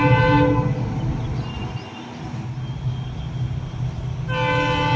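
Diesel locomotive horn of an Indian Railways WDP4-series engine sounding a multi-tone blast that cuts off about half a second in, then a second blast about four and a half seconds in, over the steady low rumble of the diesel engine.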